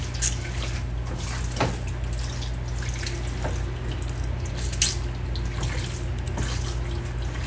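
A steady low hum with about five faint, short clicks, roughly one every second and a half.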